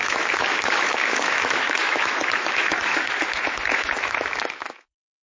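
Audience applauding in a large hall, a dense patter of claps that cuts off abruptly about four and a half seconds in.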